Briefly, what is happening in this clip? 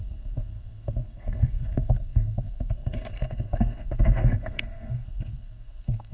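Muffled underwater sound from a camera submerged in water.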